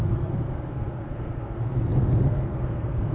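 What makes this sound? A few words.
rumble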